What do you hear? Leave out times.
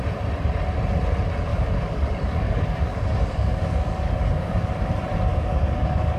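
Gleaner S77 combine harvester running while picking up swathed oats: a steady machine drone with a constant whine, growing louder as the combine draws near.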